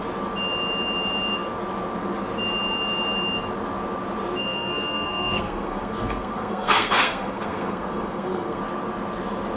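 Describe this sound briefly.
Cab of a SEPTA Silverliner V electric multiple-unit train underway: a steady running hum with a constant high whine over the rumble of the car.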